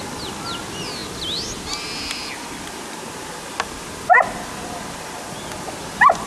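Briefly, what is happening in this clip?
Hunting dogs barking while working a hare's scent trail.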